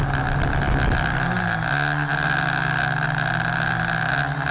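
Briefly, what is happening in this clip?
Tarot Y550 hexacopter's six electric motors and propellers running in flight, picked up by the onboard camera.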